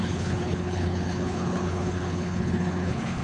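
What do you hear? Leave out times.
Steamboat engine-room machinery, including a diesel engine, running with a loud, steady hum made of several low tones.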